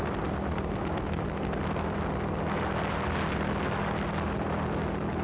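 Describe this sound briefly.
A vehicle engine running at a steady drone under heavy wind rush from travelling along a road.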